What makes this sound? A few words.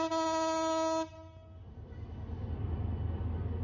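train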